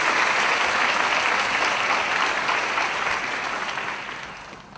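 Audience applauding, steady at first and then dying away near the end.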